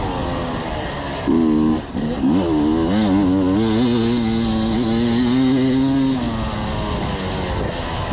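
Enduro motorcycle engine heard close up from the bike, revving up and down with the throttle as it rides a trail. A long held pull runs from about two and a half to six seconds in, then the revs drop away and rise again near the end.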